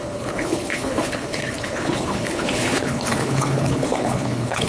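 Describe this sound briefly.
Mother boxer licking and mouthing a newborn puppy's amniotic sac to free it.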